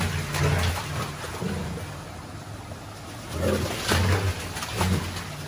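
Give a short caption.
Dogs splashing as they run through a shallow stream, over the steady sound of running water.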